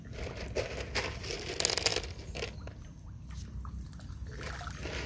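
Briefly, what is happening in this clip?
Water splashing and sloshing as a crowd of catfish roll and thrash at the surface, in irregular bursts.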